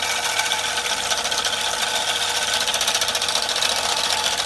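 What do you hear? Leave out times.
Electric stand mixer running steadily, its wire whisk beating lime juice in a plastic measuring cup as oil is streamed in to emulsify the dressing.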